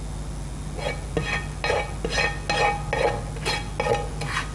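A spatula scraping and knocking against a ceramic serving bowl as cooked minced meat is spread and levelled in it: a run of about ten short strokes, from about half a second in to near the end, the bowl clinking on the harder ones.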